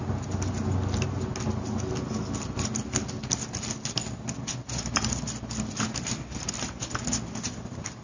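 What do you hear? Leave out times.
A cat chewing freeze-dried cat food.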